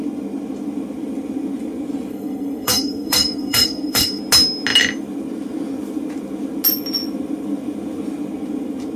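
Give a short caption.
Hand hammer striking a steel drift driven through a punched hole in red-hot mild steel flat on an anvil, with clanging metal-on-metal blows in about five bursts of several quick strikes, pauses between. The gas forge runs steadily underneath.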